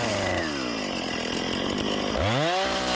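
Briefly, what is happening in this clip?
Husqvarna chainsaw cutting into an ash trunk at full throttle in long runs, dipping briefly between them.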